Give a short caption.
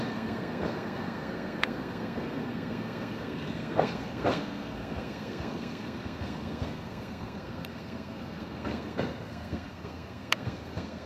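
Four-car electric commuter train departing a station.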